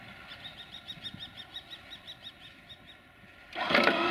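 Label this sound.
train horn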